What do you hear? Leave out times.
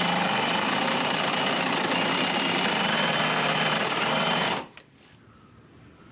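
Angle grinder with a flap disc grinding the steel door hinge pin flat so it can be drilled.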